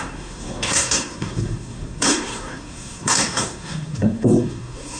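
A utensil clinking and scraping against a metal pizza pan as a baked pizza is cut and loosened in it: four sharp clinks about a second apart.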